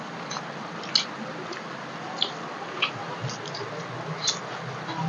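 Eating by hand: scattered soft, wet clicks of chewing and of fingers mashing and mixing rice, over a faint low hum. A brief louder low sound comes near the end.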